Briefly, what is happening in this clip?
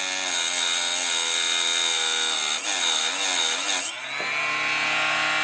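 Harbor Freight 2-inch mini cut-off saw's motor straining as its blade cuts into a thick aluminum piece, the pitch wavering as the load comes and goes. The piece is a bit much for the small saw.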